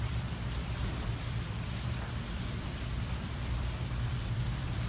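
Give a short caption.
Rain falling steadily, an even hiss of many drops.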